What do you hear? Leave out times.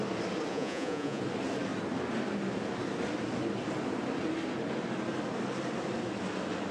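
A field of World of Outlaws winged sprint cars running laps on a dirt oval, their 410 methanol V8s blending into one loud, steady engine din heard from the grandstand.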